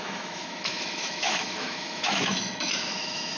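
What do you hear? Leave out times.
CNC wire bending machine with an automatic loading and pick-up system running its cycle: a steady whine runs under many sharp clicks and clunks in uneven clusters as the clamps, grippers and bending head move.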